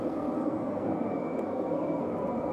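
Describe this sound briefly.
MD 520N NOTAR helicopter running steadily off to the side: a constant high turbine whine over a low, even rumble.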